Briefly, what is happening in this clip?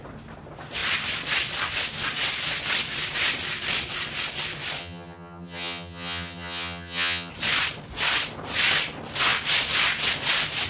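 A stiff stick broom scrubbing a wet cement floor.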